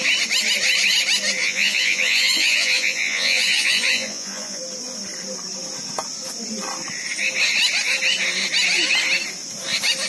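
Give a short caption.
Outdoor insect chorus.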